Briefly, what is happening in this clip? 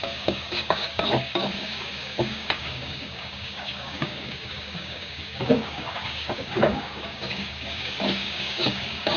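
Stir-frying vegetables in a wok.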